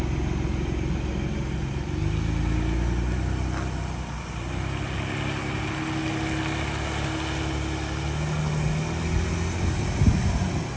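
2021 Ford Bronco pulling away and driving off at low speed, heard from outside the vehicle. Its engine runs with a low hum that rises in pitch as it gathers speed, twice.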